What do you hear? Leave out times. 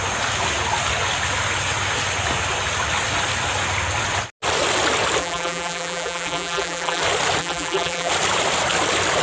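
Water running fast down a small stream channel, a steady rushing.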